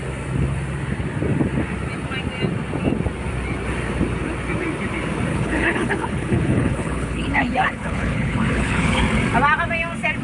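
Steady engine and road noise of a moving vehicle, heard from inside its cabin, with brief voices of passengers in the second half.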